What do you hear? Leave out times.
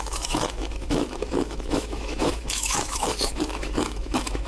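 Ice cubes being bitten and chewed.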